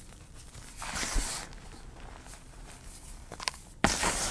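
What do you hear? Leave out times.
Hands crushing and squeezing chunks of gym chalk and powder in a plastic bowl: soft crunching and powdery rustling.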